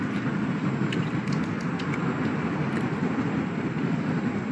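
Steady wind noise buffeting the microphone, with a few faint clicks.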